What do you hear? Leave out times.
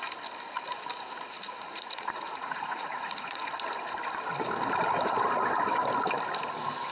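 A scuba diver breathing through a regulator underwater.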